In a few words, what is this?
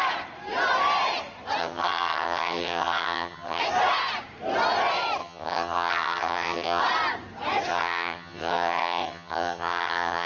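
crowd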